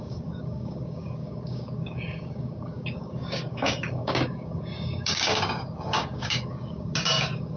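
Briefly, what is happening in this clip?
Metal cookware clattering.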